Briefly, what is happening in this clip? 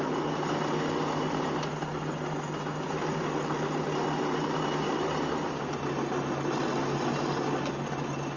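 A few sharp metallic clinks.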